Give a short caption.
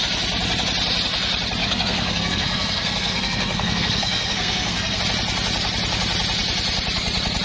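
Homemade engine-driven circular sawmill ripping a trembesi (rain tree) log: a steady engine drone under the high whine of the blade cutting wood.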